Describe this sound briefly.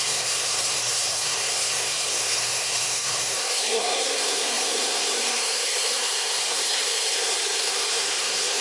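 Small bench belt grinder running with a steel axe head ground against the belt.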